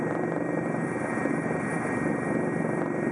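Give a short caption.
Helicopter in flight heard from inside its cabin: a steady, loud drone of rotor and turbine with a constant high whine.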